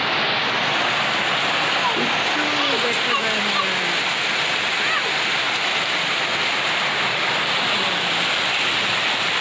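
Heavy rain pouring down in a steady, even rush that does not let up.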